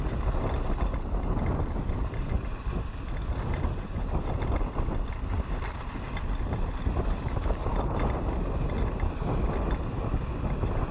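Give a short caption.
Wind buffeting the microphone of a bike-mounted action camera, with mountain-bike tyres rolling over loose gravel and dirt on a fast descent and the bike rattling and ticking over the bumps.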